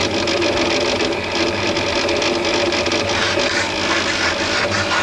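Chalk scratching and tapping on a blackboard as a word is written, the strokes coming thickest in the second half, over a faint steady hum.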